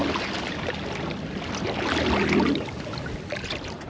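Water splashing and churning at the boat's side as a hooked mahi-mahi thrashes at the surface and is lifted aboard, with a few sharp knocks near the end.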